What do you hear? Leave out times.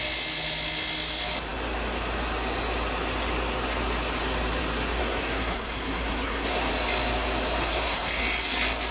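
Wood lathe running with a small skew chisel cutting into the spinning wood, a steady hiss of the edge cutting over the motor's hum. The chisel is cutting down the last thin neck of wood to part the turned piece off.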